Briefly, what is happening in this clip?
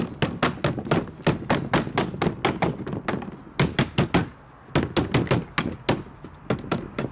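Sheet lead being bent over by hand with rapid tapping blows from a lead-dressing tool.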